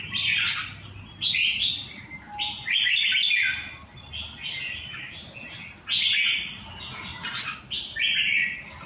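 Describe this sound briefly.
Red-whiskered bulbul singing in a cage.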